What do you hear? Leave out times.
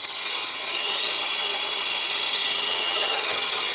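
Homebuilt pulsed neon laser, made from a nitrogen laser tube, running.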